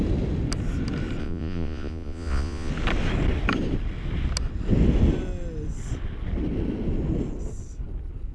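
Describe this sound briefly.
Wind buffeting a selfie-stick camera's microphone in paraglider flight: loud, gusting wind noise that swells and eases throughout.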